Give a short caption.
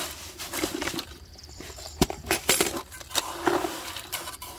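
Metal scoop digging into a heap of crushed stone and tipping it into a galvanised bucket: a string of gritty scrapes and rattling pours at uneven intervals.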